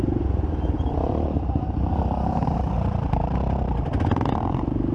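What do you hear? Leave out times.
Quad (ATV) engine running under way on a trail.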